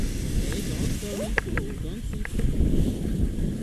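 Wind rumbling on the camera microphone as a tandem paraglider launches, with a few short high ticks near the middle.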